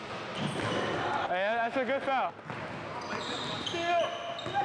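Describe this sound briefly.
Basketballs bouncing on a hardwood gym floor during a pickup game, with indistinct players' voices calling out over them.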